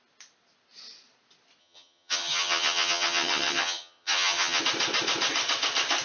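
A 1996 Polaris Sportsman 400 two-stroke engine is cranked by its electric starter, powered through jumper cables, in two bursts of about two seconds each with a short pause between. Each burst is a fast, even chugging, and the engine does not catch in either one.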